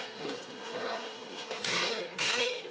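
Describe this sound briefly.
Hammer blows on a thick steel door plate, bending it over the tack-welded door bars of a race car's cage.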